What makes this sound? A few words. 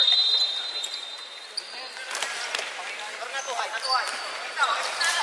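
whistle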